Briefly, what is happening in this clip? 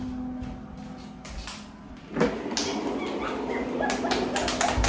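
A man's quick footsteps, thumps and scuffs as he runs and crawls on a wood floor.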